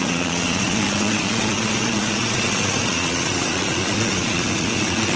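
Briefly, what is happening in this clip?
Heavy diesel engine of a log-laden truck running steadily under load as it pulls up a steep slope.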